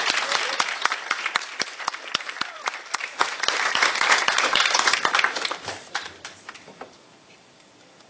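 A small audience applauding, thinning out and stopping about six and a half seconds in.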